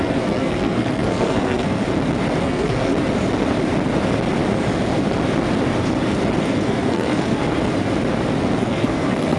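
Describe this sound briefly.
Boeing 737-700 cabin noise while taxiing: the CFM56-7B engines at low taxi power and the airframe rolling, heard from inside the cabin as a steady rumble.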